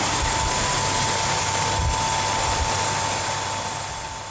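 Heavy simulated rain from a rainfall simulator pouring onto soil buckets and a metal grating floor: a steady hiss with a thin steady tone running through it. It fades out near the end.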